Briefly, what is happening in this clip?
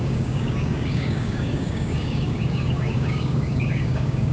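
Many birds chirping and calling in short, varied phrases over a steady low hum.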